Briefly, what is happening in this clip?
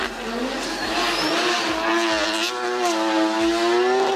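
Drift car's engine revving hard, its pitch swinging up and down with the throttle.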